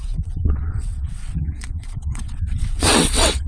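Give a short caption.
Crinkling and rustling of a plastic ready-meal pouch and its sauce packet being handled and mixed.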